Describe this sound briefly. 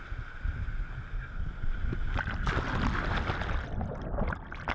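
Fast, muddy floodwater rushing and churning around a camera carried in the current, with heavy low rumbling and buffeting on the microphone. The sound surges and drops repeatedly as the camera dips under the water and back out.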